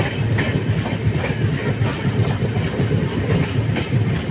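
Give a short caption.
Train wheels running over the rails: a steady low rumble with irregular clickety-clack of wheels over rail joints, heard from aboard a moving train alongside a goods train of covered wagons.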